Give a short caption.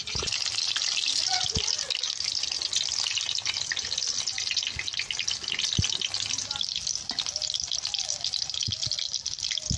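Besan-battered lollipop chops deep-frying in hot oil in a kadai.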